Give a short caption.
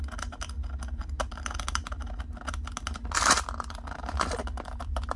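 SentrySafe box's basic key lock being picked with a tension wrench and pick: a steady run of light, quick metal clicks and scratches.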